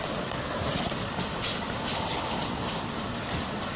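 A red fox eating sardines from a small metal dish: a handful of faint, short clicks and licks as its mouth works at the bowl, mostly in the first couple of seconds.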